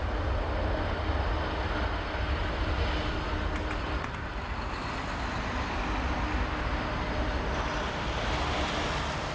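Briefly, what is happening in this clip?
Boeing 747-400's four jet engines at take-off power, a loud, steady roar with a strong low rumble as the airliner rolls down the runway.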